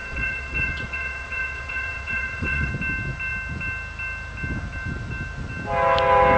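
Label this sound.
train horn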